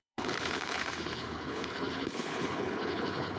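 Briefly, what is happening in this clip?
Aerial fireworks bursting overhead.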